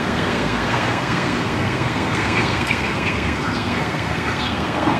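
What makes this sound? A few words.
bird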